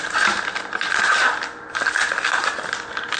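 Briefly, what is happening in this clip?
Hockey trading cards being handled: a quick run of rustles, slides and light snaps as cards are flipped through and set down on the table.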